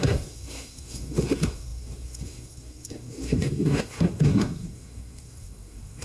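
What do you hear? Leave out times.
Slotted spatula scraping and tapping against a nonstick frying pan as it works under an omelette to turn it. The scrapes and light knocks come in several short spells.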